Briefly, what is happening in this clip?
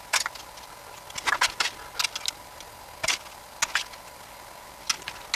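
Hand tin snips cutting thin sheet metal: a string of separate sharp clicks, one per snip, at uneven spacing, about nine in all.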